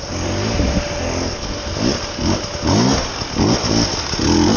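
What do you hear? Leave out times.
Enduro dirt bike engine revving up and down on and off the throttle.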